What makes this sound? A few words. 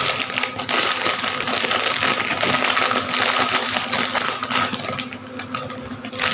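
plastic bag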